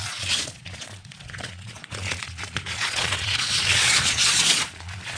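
Thin clear plastic protective film being peeled off a new motorcycle's plastic side panel and crinkled in the hands, growing loudest in the last couple of seconds and dropping off just before the end.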